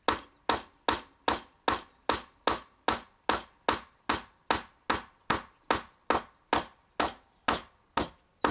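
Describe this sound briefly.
Hammer driving nails into log roof poles.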